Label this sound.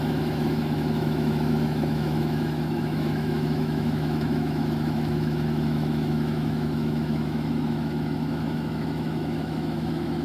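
combine harvester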